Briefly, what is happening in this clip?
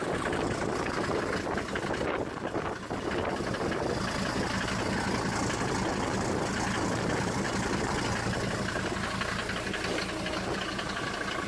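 Cold start of a SsangYong 2.9-litre turbodiesel, a Mercedes-Benz copy, long stood and with its fuel just hand-primed.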